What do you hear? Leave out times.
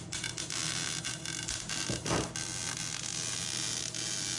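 MIG (wire-feed) welding arc crackling steadily as a joint on steel tubing is welded, with the welder's electrical hum underneath.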